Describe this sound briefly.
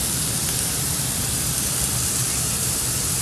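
Fish fillets sizzling on the grate of a cast-iron charcoal grill.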